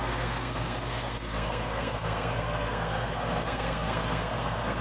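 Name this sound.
air conditioner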